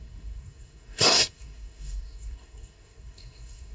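A single short, sharp breath noise from a person close to the microphone, about a second in; otherwise only low background rumble.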